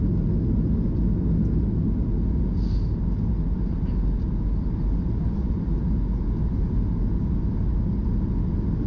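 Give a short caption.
Steady cabin rumble of a Boeing 737 MAX 8 airliner in flight, with engine and airflow noise heard at a window seat over the wing, flaps extended for the approach.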